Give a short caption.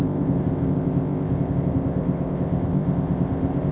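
Porsche 911 Turbo S's twin-turbo flat-six and tyre noise heard from inside the cabin at track speed: a steady rumble whose pitch rises and falls as the car accelerates and eases off through the corners.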